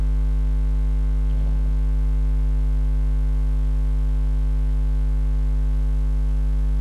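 Steady electrical mains hum, a low 50 Hz drone with a buzzy stack of overtones, running unchanged on the recording.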